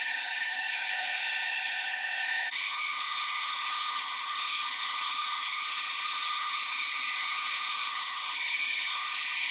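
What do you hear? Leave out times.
DJI Avata drone hovering, its propellers and motors giving a steady multi-tone whine.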